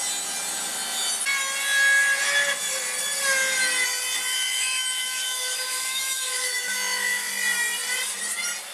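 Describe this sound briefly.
Circular saw cutting wooden boards. Several short cuts come first, each ending in a falling whine as the blade spins down.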